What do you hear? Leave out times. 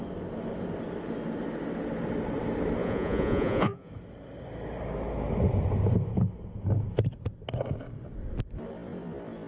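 Steady low rumbling background.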